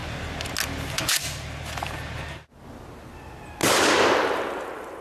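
Shotshells being pushed into the loading port of a Remington 870 Express Super Magnum 12-gauge pump shotgun, with three sharp metallic clicks about half a second in. About three and a half seconds in comes a single shotgun blast, picked up by a remote camera near the target, with an echoing tail that dies away over about two seconds.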